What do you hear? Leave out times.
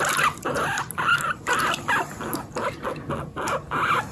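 Guinea pig squeaking while it is bathed.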